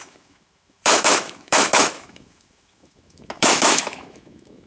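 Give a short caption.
Semi-automatic rifle fired rapidly in competition.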